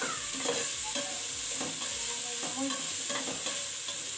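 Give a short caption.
Carrots and sliced hot dog sizzling in hot oil in an aluminium pot while a utensil stirs them, clicking and scraping against the pot. A steady sizzling hiss with frequent sharp knocks and a few short squeaks.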